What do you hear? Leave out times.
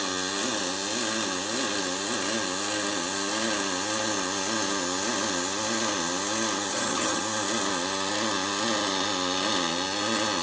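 Pulsed MIG welding arc on 5052 aluminum plate, from a Miller XMT304 with an Optima pulse box feeding 0.047 in 5356 wire.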